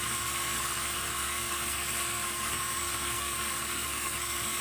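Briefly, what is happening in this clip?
Sawmill band saw running steadily: a continuous machine noise with steady high whining tones that does not change.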